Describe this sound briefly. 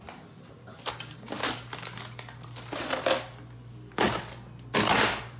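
Rummaging through a pile of plastic toys and cardboard boxes: scattered rustles and clatters.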